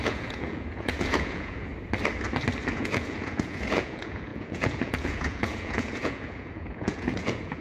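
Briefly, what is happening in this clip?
Many fireworks going off at once across a town: a dense, continuous barrage of sharp bangs and pops over a steady crackle, with no let-up.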